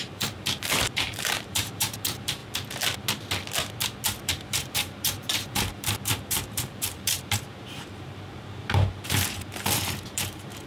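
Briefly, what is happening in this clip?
Plastic model-kit runners clicking and clacking against each other as they are handled and unpacked, dozens of sharp knocks.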